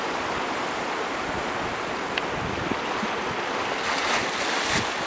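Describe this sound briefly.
Surf washing in over shoreline rocks, a steady rush of breaking waves, with wind buffeting the microphone.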